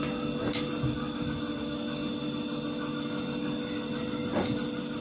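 Steady electrical hum, with two faint taps, one about a second in and one near the end, as a knife cuts rolled pie dough into strips on baking paper.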